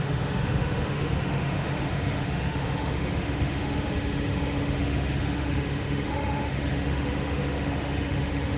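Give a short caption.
Diesel engine of a concrete pump truck running steadily at idle, a steady low hum with a few held tones.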